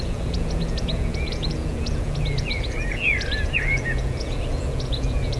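Small birds in hedgerows singing and chirping: quick high chirps throughout, with a busier run of warbled notes in the middle, over a steady low background rumble.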